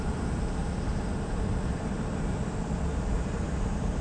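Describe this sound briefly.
Steady low rumble of distant traffic.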